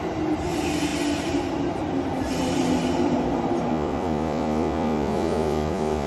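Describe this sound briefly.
JR Kyushu 415 series electric train arriving and braking to a stop: its motor and gear whine falls steadily in pitch as it slows, loudest as the cars pass.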